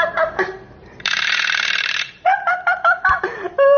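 A wind-up chattering-teeth toy's clockwork mechanism whirrs for about a second in the middle. Before and after it comes quick, high-pitched giggling, and near the end a steady, high-pitched vocal note is held for about a second.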